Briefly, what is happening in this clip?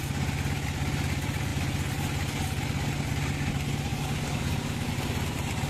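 Band sawmill running steadily, its motor humming under the hiss of the band blade cutting through a log.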